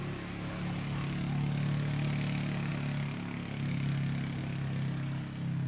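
Steady low hum of an engine or motor running at an even pitch.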